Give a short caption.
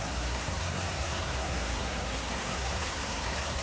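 Steady hiss of rain and a small stream trickling over rocks, over a low rumble of distant city traffic.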